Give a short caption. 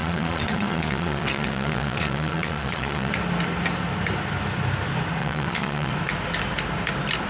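Scattered light metallic clicks and clinks of tools and parts being handled, over a steady low mechanical rumble.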